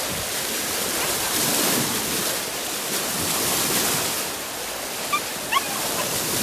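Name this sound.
bow wave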